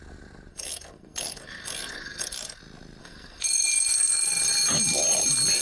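Four brief, noisy clatters, then about three and a half seconds in, a loud alarm-clock bell starts ringing continuously.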